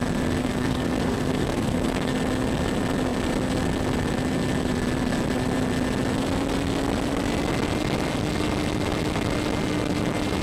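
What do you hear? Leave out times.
RC model airplane's motor and propeller running steadily in flight under a heavy rush of air noise.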